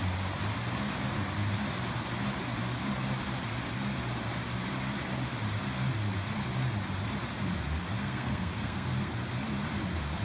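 AlumaPro rescue personal watercraft's engine running, its pitch rising and falling as the throttle is worked, over the rush of whitewater around the hull.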